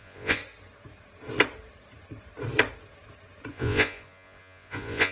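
Kitchen knife chopping vegetables on a cutting board: five separate knife strokes knocking on the board, roughly one a second.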